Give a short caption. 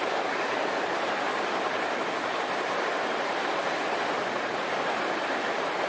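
Plasser & Theurer ballast cleaning machine at work.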